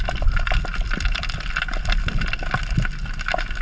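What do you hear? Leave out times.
Underwater sound picked up through an action camera's waterproof housing.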